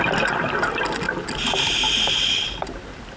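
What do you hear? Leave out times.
Scuba diver's breathing heard underwater.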